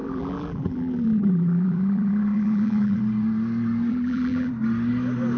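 Off-road race vehicle's engine revving hard under load, its pitch high and held, dropping about a second in and then holding steady with a brief dip near the end.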